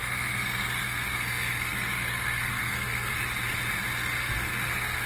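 Piston engine and propeller of a single-engine Grob light aircraft droning steadily in flight, heard from inside the cockpit.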